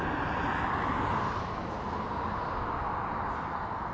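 Dual-carriageway traffic noise: the tyre hiss of passing vehicles, swelling about a second in and then easing off, with wind rumbling on the microphone.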